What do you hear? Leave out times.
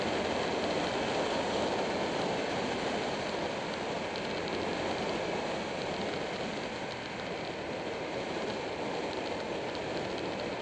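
Buell 1125R motorcycle riding at speed through bends.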